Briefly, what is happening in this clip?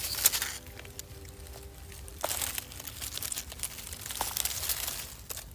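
Dry fallen leaves rustling and crackling in three short spells as a hand digs around and pulls a black bolete (Boletus aereus) out of the leaf litter, over a low steady rumble.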